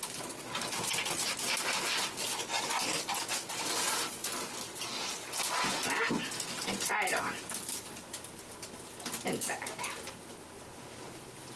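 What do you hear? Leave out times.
Dry grapevine twigs crackling and rustling as hands push pipe-cleaner ties through the woven vines.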